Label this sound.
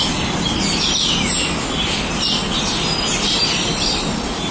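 birds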